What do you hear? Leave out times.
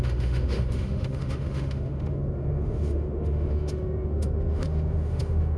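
Car running, heard from inside the cabin: a steady low rumble, with a few light clicks scattered through it.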